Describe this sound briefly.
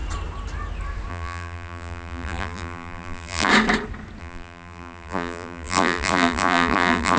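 Cleaver chopping a red onion on a round wooden chopping block. A few separate knocks come first.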